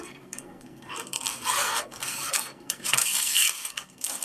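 Handling noise from fingers working at an electric bass's metal bridge hardware: uneven rubbing and scraping, with a few small clicks.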